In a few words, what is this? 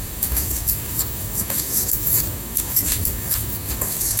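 knitting needles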